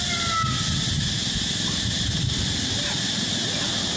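Steady high outdoor hiss, with a few soft low thumps in the first half and faint short chirps about half a second in.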